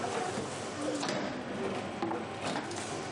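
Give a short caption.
Packaging machine running, wrapping wooden boxes of cheese in plastic film.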